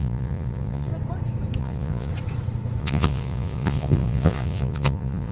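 Car engine idling, heard from inside the cabin as a steady low hum, with a few short knocks on the car's body as snow is brushed off the outside. A man's voice starts at the very end.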